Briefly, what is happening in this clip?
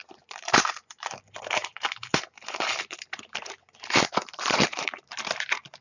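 Foil wrapper of a 2014 Panini Black Gold football card pack being torn open and crinkled, a long run of crackling rips.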